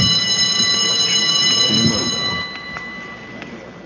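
A steady, high buzzer-like tone with overtones sounds for about two and a half seconds, then fades out, as the session is closed. A thump comes just after it starts.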